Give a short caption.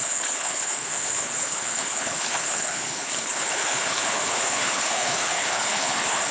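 Outdoor ambience: a steady hiss under a continuous high-pitched insect drone, with a few faint clicks.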